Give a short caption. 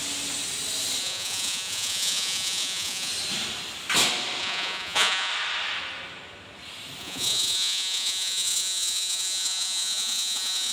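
Welding-shop noise.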